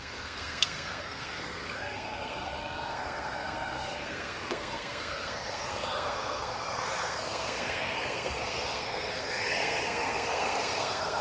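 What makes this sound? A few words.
propane torch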